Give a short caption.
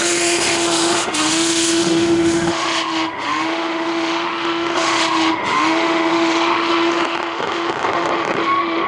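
Nissan S13 drift car with a 2JZ straight-six engine revving hard while sliding sideways, its tyres squealing and skidding.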